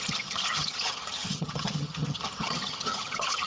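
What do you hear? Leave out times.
Water trickling and splashing as it is poured over raw beef and beef balls on a baking tray, with small irregular patters.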